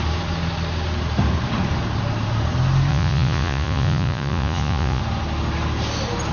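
Garbage truck's diesel engine running steadily. Its pitch rises for about a second and a half, starting about two and a half seconds in.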